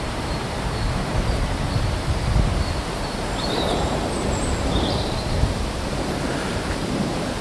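Low rumble of an LMS Black Five 4-6-0 steam locomotive and its coach drawing away into the distance, mixed with wind noise on the microphone.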